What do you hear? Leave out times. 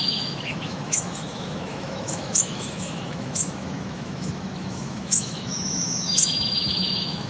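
Birdsong.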